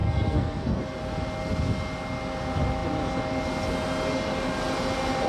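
Steady drone of heavy machinery holding several steady tones, with uneven low rumbling in the first few seconds.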